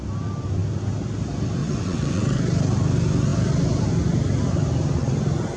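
Motor-vehicle engine and road noise running steadily, growing louder about halfway through and easing a little near the end.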